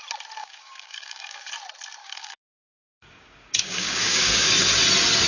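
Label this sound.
gearbox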